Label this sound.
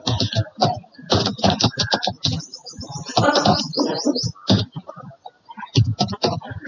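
keyboard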